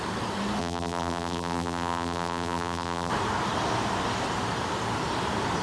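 Steady background noise with a faint hum and no distinct events.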